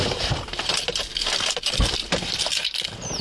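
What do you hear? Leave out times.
Police car parking.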